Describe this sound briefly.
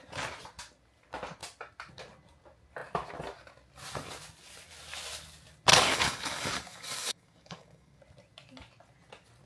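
Groceries being unpacked on a kitchen counter.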